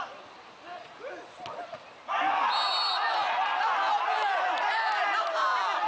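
A burst of many voices shouting and cheering at once, starting suddenly about one and a half seconds in, as players and spectators react to a goal. A short, high referee's whistle blast sounds just after the shouting begins.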